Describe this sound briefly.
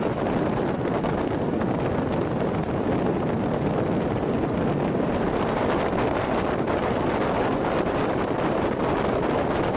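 Motorboats running at high speed over open water: engine drone mixed with wind and the rush of water and spray.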